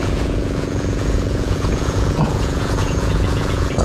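A steady motor hum holding one pitch, with one brief short sound about two and a half seconds in.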